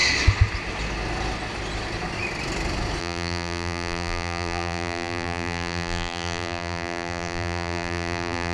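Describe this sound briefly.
Go-kart running at racing speed, heard from on board: a steady mechanical drone mixed with rushing noise.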